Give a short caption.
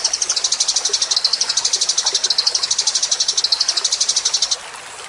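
Eurasian tree sparrow chirping.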